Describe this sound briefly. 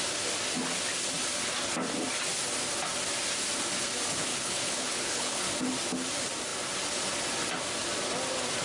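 Battered cauliflower pieces deep-frying in a large kadai of hot oil: a loud, steady sizzle and hiss.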